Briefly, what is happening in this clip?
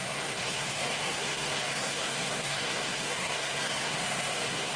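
Simplicity garden tractor's engine running steadily under load as it drives a rear-mounted rotary tiller through the soil.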